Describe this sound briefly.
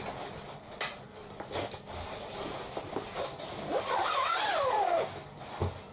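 Stiff roller-blind fabric rustling and rubbing as it is handled and rolled onto its tube, with a couple of sharp clicks.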